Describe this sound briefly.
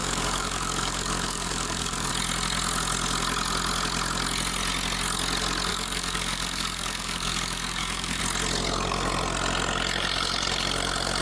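Ferguson T20 tractor engine running steadily under load while pulling a two-furrow plough.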